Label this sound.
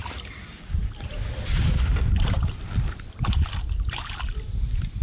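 wind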